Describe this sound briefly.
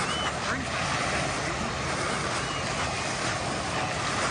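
Gentle surf washing on the beach with wind buffeting the microphone, a steady even rush.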